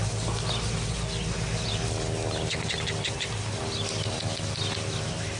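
Horse grazing, tearing and chewing grass: clusters of sharp crunching clicks about two and a half seconds in and again a second later, over a steady low hum.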